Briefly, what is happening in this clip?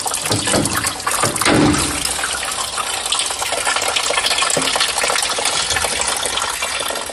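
Coolant draining from a Ford GPW jeep's radiator through the loosened bottom hose, a steady trickle and splash of liquid.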